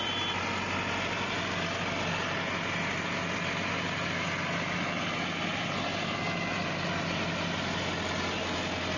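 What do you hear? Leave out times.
Massey Ferguson 385 tractor's four-cylinder diesel engine running hard and steadily under load as it drags a heavily laden sugarcane trolley through loose sand.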